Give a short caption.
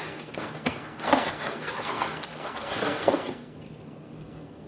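Cardboard product box and its inner packaging being handled and unpacked: irregular rustling, scraping and light knocks of cardboard, plastic and paper.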